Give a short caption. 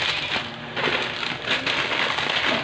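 Plastic instant-noodle packets crinkling as they are handled and emptied, with irregular sharp crackles, over water boiling in a pot.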